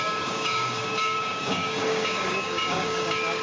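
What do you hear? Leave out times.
2-8-0 steam locomotive No. 734 blowing off steam: a steady, loud hiss with a held tone underneath it.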